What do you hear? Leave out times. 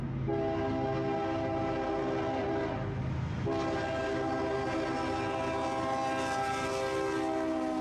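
A CSX freight train's diesel locomotive sounds its horn, a chord of several notes, in long blasts for the grade crossing as it approaches.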